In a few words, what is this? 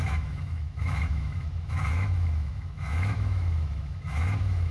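truck exhaust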